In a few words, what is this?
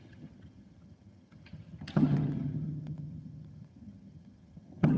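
kendo strike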